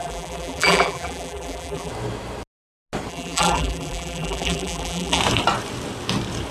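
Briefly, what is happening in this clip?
Wooden spatula stirring and scraping diced onions in a nonstick frying pan, with scattered light knocks against the pan.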